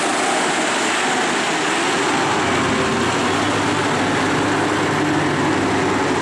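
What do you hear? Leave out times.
Heavy diesel lorries running through a hairpin bend.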